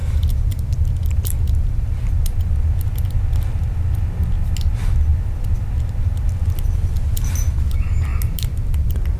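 Scattered light metallic clicks and scrapes of a hook pick working the pin stack of a brass lock cylinder held under tension, single-pin picking, with a pin clicking as it sets. A steady low hum runs underneath.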